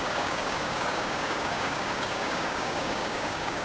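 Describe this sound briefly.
Steady rain falling, with a few faint single drops ticking now and then.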